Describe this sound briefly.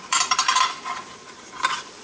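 Small metal and plastic parts of a toy car being handled and fitted together by hand on a wooden workbench: scattered light clicks and taps, with two longer stretches of scraping and rattling as a bent steel steering rod is worked into the chassis.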